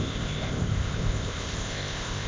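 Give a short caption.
City road traffic heard from a bicycle: engines of passing vehicles rumbling.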